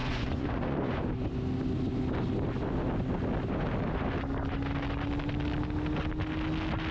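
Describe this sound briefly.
Kawasaki ZX-9R Ninja's 900 cc inline-four engine running at cruising speed, heard through heavy wind buffeting on a helmet camera's microphone.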